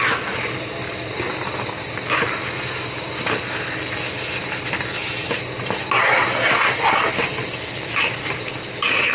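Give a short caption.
Metal spoon stirring and scraping thick semolina halwa in a metal kadai.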